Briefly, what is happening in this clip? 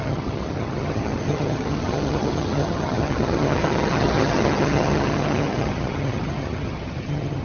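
Small surf waves breaking and washing up a sand beach.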